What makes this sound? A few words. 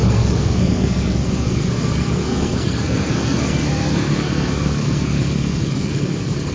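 engine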